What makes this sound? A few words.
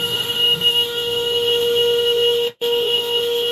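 car horn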